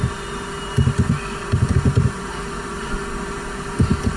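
Computer keyboard being typed on, heard as dull low thumps in short irregular runs of keystrokes, over a steady low electrical hum.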